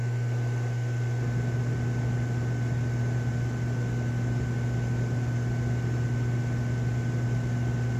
Sound effects > Other mechanisms, engines, machines
COMAv-Samsung Galaxy Smartphone, CU Projector, Slide, Fan Nicholas Judy TDC
A slide projector fan.